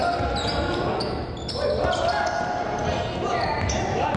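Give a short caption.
Basketball dribbled on a hardwood gym floor, its bounces mixed with players' shouts and calls, all echoing in a large hall.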